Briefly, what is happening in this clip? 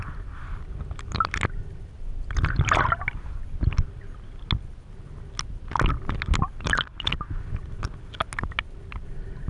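Water gurgling and sloshing, heard underwater by the camera, with many irregular sharp clicks and crackles and uneven bursts from swimming movement.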